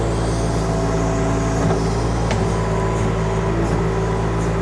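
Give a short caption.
Kubota diesel engine of a KYMRON XH26 mini excavator running at a steady working speed while digging.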